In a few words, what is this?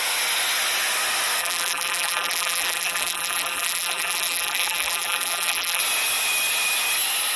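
angle grinder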